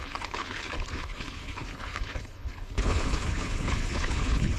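Ride noise from a 2020 YT Izzo mountain bike rolling over dirt and rock: tyre crunch and a steady rumble with scattered clicks and rattles from the bike. It gets louder and heavier from about three seconds in.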